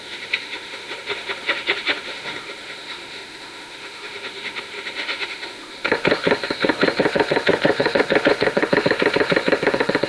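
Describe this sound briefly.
Paintbrush dabbing on a stretched canvas.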